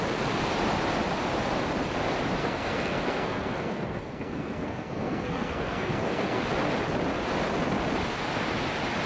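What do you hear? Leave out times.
Wind rushing over the microphone of an action camera on the nose of an unpowered Breta Models Starlite slope-soaring glider in flight. The rush swells and eases with the glider's airspeed, dipping briefly a few times.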